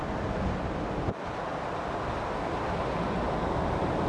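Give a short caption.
Wind rushing over the microphone of a camera filming from a moving Hummer, with the low rumble of the road and engine underneath.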